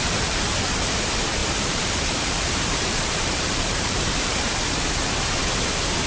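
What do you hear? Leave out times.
Steady, even hiss of static noise, strongest in the high end, with nothing else standing out of it.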